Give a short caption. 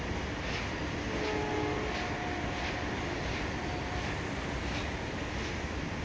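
Freight train of loaded open coal wagons rolling past with a steady rumble.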